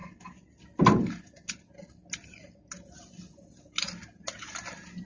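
A person crunching and chewing crisp Red Chili snack chips: irregular sharp crunches, the loudest about a second in.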